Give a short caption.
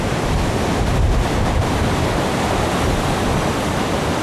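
Rough sea surf and wind, a loud steady rush of breaking water.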